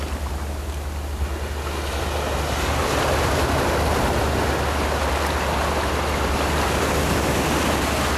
五結鄉季新村, Yilan County - Sound of the waves
Hot weather, In the beach, Sound of the waves, There are boats on the distant sea
Zoom H6 MS+ Rode NT4